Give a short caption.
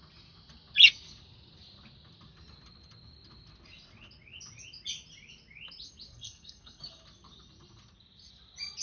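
Budgerigars chirping in quick runs of short, high cheeps.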